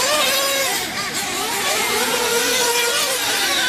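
Several 1/8-scale nitro RC truggy engines running at race speed, their high-pitched whine rising and falling as the trucks accelerate and brake around the track.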